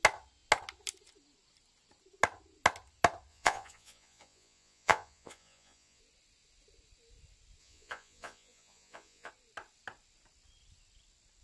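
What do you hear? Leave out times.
Wood chisel being struck to cut a mortise into a timber beam: sharp knocks in quick groups of two to four with short pauses between.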